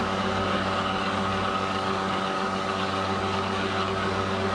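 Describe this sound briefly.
Milling machine running steadily with an end mill cutting a slot in a metal bar, a constant motor and spindle hum with the cutting noise over it.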